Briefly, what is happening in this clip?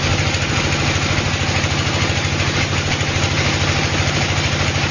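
Bandsaw mill running steadily as its blade rips lengthwise through a log: a constant low machine drone under the even noise of the cut.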